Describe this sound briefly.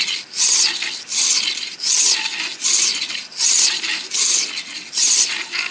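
Primitive pump drill's point grinding into a small piece of shell on a flat stone.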